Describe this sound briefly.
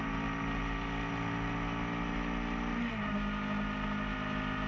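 Motorcycle engine running at a steady cruise.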